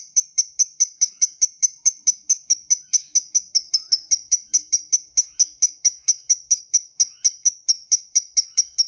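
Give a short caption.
Fischer's lovebird singing its long 'ngekek' chatter.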